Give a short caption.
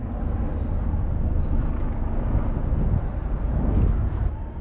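Steady, low rumbling noise of an outdoor city street.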